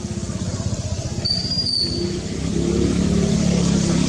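A motor engine running, growing louder in the second half. A short high-pitched squeak sounds about one and a half seconds in.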